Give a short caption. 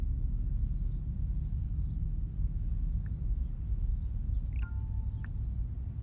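Steady low outdoor rumble.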